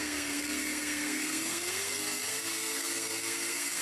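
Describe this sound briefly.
Pulling truck's engine running flat out under load during a truck pull.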